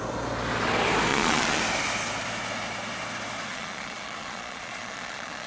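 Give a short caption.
A motor vehicle drives past close by.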